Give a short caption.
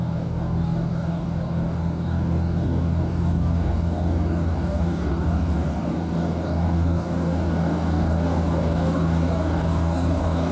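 Hino 6x2 cargo truck's diesel engine running with a steady low drone, growing gradually louder as the truck approaches.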